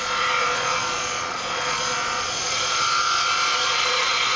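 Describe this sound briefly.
A turning gouge cutting into a wooden blank spinning on a lathe. The cut is loud and runs in long passes, broken by about six short pauses as the tool comes off the wood, over a steady hum.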